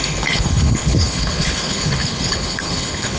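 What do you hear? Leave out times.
Steady high-pitched drone of insects.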